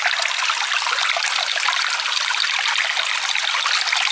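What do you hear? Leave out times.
Running water trickling and splashing in a mountain stream.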